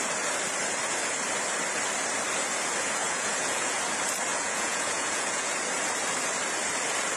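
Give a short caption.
Flowing water rushing steadily.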